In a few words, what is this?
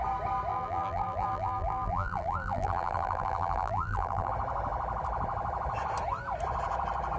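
siren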